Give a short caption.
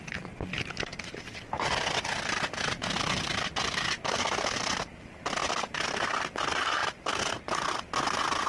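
Hand-sanding a plastic telephone part.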